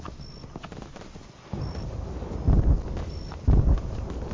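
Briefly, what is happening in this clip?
Horse hooves clip-clopping in a run of hoofbeats on a battle soundtrack.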